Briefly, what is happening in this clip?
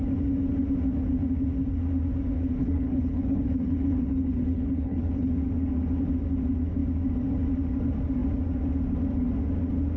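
Steady wind rush and tyre rumble from riding a road bike at speed, picked up by a bike-mounted camera; it holds level throughout with a low hum.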